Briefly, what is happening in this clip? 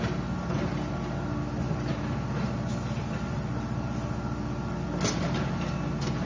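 A steady motor or engine hum with several held tones that stays unchanged throughout, with a few light clicks on top.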